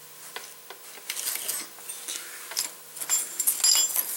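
Metal parts clicking and scraping as the pinion yoke is slid by hand onto the pinion shaft splines of a Dodge Ram 1500 rear differential. Near the end there is a quick cluster of sharper, ringing metallic clinks.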